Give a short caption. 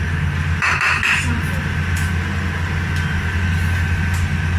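A few clinks of utensils against a metal wok and bowls.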